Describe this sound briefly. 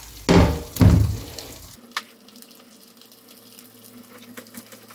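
Eggs frying in oil in a Tefal Unlimited non-stick pan, a faint crackling sizzle.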